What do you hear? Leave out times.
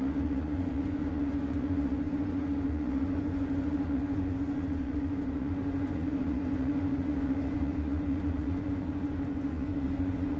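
2001 Orion V diesel transit bus under way, heard from inside the cabin: its Detroit Diesel Series 50 EGR inline-four engine and Allison transmission give a low drone with a steady hum on top.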